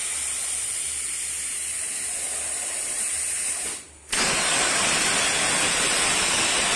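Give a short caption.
CNC plasma cutting torch (Z410 table) cutting sheet metal: a loud, steady hiss of the plasma arc and air jet.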